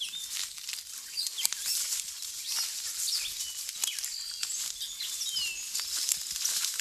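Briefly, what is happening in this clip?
Songbirds chirping and singing in woodland, short slurred notes repeating throughout, over footsteps and the rustle of walking through wet undergrowth.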